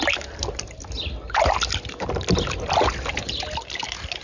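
Water sloshing and dripping as a hand rummages among die-cast toy cars in a plastic tub of water, with a few small sharp clicks.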